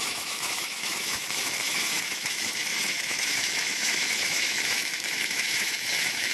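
Gasless flux-core wire welder arc running a fillet weld on thin sheet steel, gun on negative and ground on positive: a steady, dense crackle and hiss that cuts off suddenly near the end when the arc is broken.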